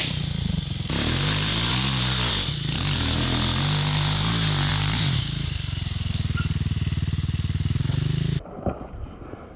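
Enduro motorcycle engine revving up and dropping back twice, then running steadily at lower revs before cutting off suddenly near the end.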